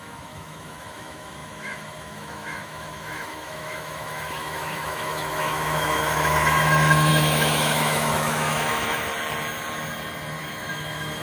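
Homemade RC boat's brushless electric motor whining as it runs across the water. It grows louder as the boat comes close, is loudest about six and a half seconds in, then fades as it moves away.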